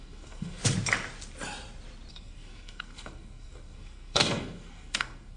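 A series of separate knocks and thuds, about six in all, the loudest about half a second in and about four seconds in, over a faint steady hum.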